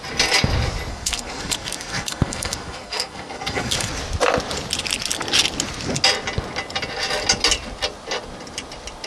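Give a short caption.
Scattered light metallic clicks and clinks as short metal rods are set on a steel checker plate and clamped with locking pliers.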